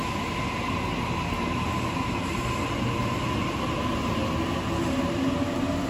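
Sydney Trains Waratah A-set double-deck electric train pulling out of the platform and gathering speed, with a steady rumble of wheels on rail. A steady high electric whine runs throughout, and about halfway through a second, lower whine joins it and climbs slowly in pitch as the train accelerates.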